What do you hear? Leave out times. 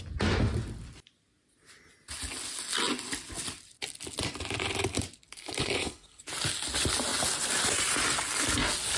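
A cardboard box being handled and unpacked: packing tape slit with a utility knife and torn away, cardboard and packing rustling and scraping, with scattered knocks as the box and its contents are handled.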